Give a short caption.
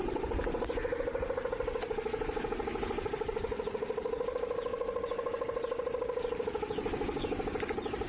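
The hummer (sendaren) on a big Madurese kite droning in the wind.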